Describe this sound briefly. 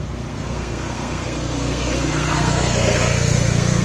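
A motor vehicle passing by.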